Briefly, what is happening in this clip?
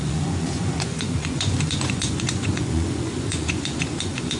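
Light, irregular clicks and taps from a hand-made miniature engine cylinder head and its valves being handled and turned in the fingers, over a faint low hum.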